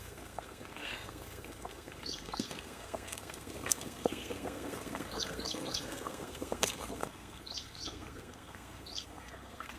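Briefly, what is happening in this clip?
Pieces of fish being slipped into a large pot of thin curry broth, with small liquid splashes and clicks, while birds chirp in short groups of two or three high notes.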